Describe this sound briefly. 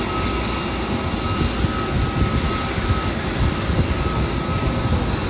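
Jet aircraft engine noise.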